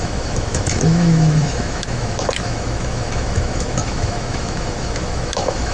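Scattered computer mouse and keyboard clicks, about eight single sharp clicks spread unevenly over faint background hiss.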